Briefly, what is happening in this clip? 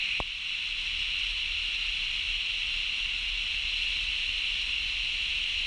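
Steady rush of wind and road noise from a vehicle driving down a snow-covered mountain road, with a low rumble underneath.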